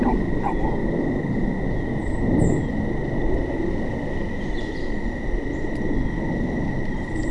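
Outdoor dusk ambience: a steady high-pitched chorus of calling insects, with a few faint high chirps, over a low rumbling noise.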